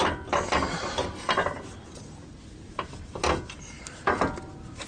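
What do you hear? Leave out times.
Irregular metallic knocks, clunks and rattles as a new front strut and coil-spring assembly is worked by hand up into the wheel well, bumping against the knuckle and control arm. Some strikes ring briefly.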